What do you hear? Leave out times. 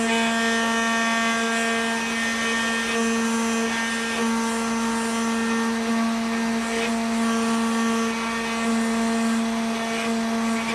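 Homemade CNC router's spindle running steadily as its engraving bit carves a block of candle wax: a steady motor hum with a fixed pitch and higher overtones, wavering slightly as the bit moves through the cut.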